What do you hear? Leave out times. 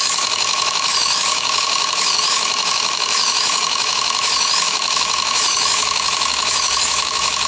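Model steam plant running steadily: the small twin-cylinder steam engine and its boiler water pump, with steady tones and a repeating high chirp.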